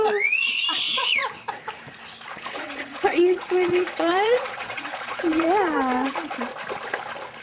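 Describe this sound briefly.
Splashing and trickling water around a baby in an inflatable swim ring in shallow water.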